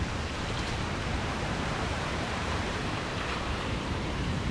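Rain in a steady, even hiss, from a storm-and-rain ambience track.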